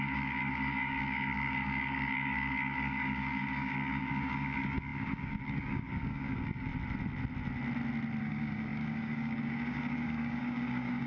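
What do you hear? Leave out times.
Tricopter's three electric motors and propellers whining steadily, heard from the onboard camera.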